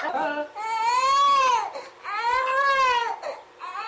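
Newborn baby crying: two long wails that rise and fall in pitch, about a second each, and a third beginning near the end. Short bursts of a woman's laughter come just before the first wail.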